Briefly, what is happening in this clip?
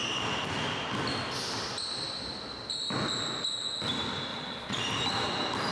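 Basketball dribbled on a hardwood gym floor, bouncing repeatedly, with short high squeaks of sneakers on the court.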